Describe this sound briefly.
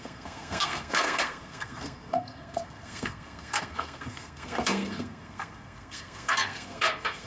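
Irregular metallic knocks, clinks and rubbing from an exhaust pipe and its steel hanger rod being worked back into a rubber hanger isolator under a car.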